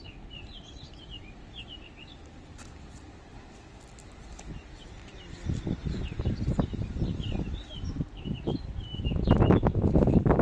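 Small birds chirping over a low background rumble. About halfway through, a low, irregular rumble swells and grows louder as a double-deck electric push-pull passenger train approaches the station.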